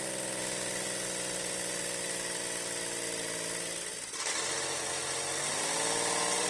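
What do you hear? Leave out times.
Miniature brass three-cylinder steam engine running fast with a steady mechanical whirr.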